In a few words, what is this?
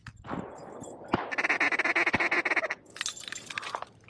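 duck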